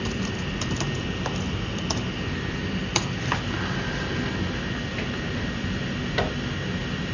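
Scattered keystrokes and clicks on a laptop keyboard, typing a web search, over a steady low room hum.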